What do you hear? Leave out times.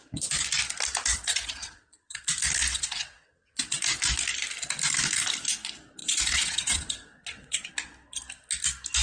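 A snap-off utility knife blade is carving a dry, crumbly block.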